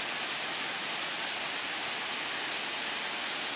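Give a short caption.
Waterfall pouring over rock steps into a pool: a steady loud rushing of water.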